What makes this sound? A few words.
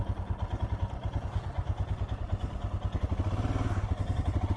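motorcycle engine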